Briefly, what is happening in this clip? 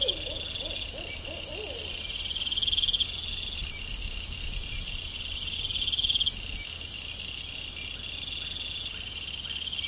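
Crickets chirping in repeated high trills over a steady background hiss.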